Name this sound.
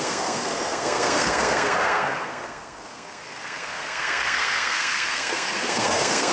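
sea waves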